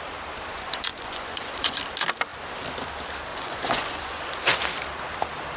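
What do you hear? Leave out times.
A green sapling being cut with a knife and handled in the woods: scattered sharp cracks and crackles over a steady outdoor hiss.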